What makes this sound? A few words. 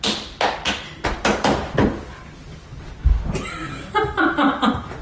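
hand claps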